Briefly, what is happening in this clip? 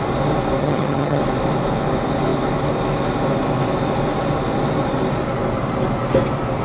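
A Monarch engine lathe runs steadily with an even mechanical drone as a 1¼-inch reamer in the tailstock is fed into the spinning steel bar to finish the bore to size. Coolant pours over the cut.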